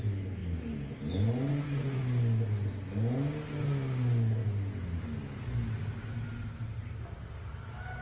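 Toyota Agya 1.2's four-cylinder engine revved in three quick blips, each rising and falling, then settling back to a steady idle. The exhaust note is heard through a trial muffler held at the tailpipe before fitting.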